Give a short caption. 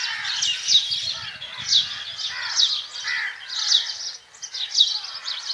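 Many small birds chirping and calling together, a busy chorus of short, quick notes with no pause, and a faint low rumble now and then.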